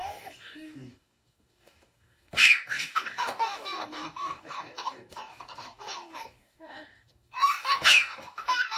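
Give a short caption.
Toddler laughing hysterically in several long bouts of rapid, pulsing belly laughs, with short breaks between them. Some bouts start abruptly and loud.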